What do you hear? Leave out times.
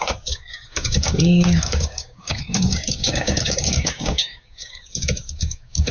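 Computer keyboard typing: quick runs of key clicks with short pauses as a search phrase is typed in, fairly faint.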